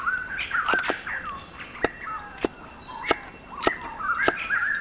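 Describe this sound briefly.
Cleaver chopping green peppers on a wooden chopping block.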